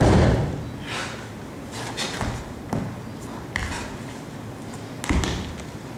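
Foot stamps on the floor during a Chen-style Tai Chi form: a loud heavy stamp just under half a second in and another near the end, with lighter thuds and short swishes of movement between.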